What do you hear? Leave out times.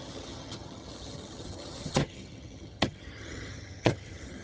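A small consumer firework cake buried in snow: the lit fuse hisses.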